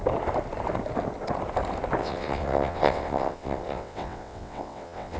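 Footsteps on snow-covered ground, an irregular run of steps, about two a second.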